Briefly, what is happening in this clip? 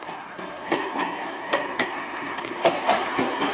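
Tobu Urban Park Line electric train running past at close range, its wheels clacking over the rail joints.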